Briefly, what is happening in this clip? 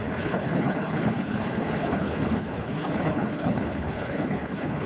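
HXD1D electric locomotive and its passenger coaches running past with a steady loud rail noise.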